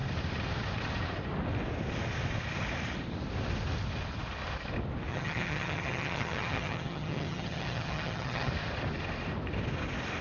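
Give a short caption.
Wind buffeting the microphone of a skier's camera during a fast descent, mixed with the hiss and scrape of skis on groomed snow.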